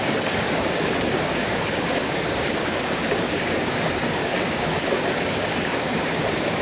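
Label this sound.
stream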